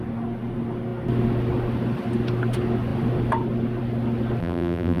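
A steady low hum, with a few light metal clicks as the oil cooler is pressed by hand onto its seat on the engine block.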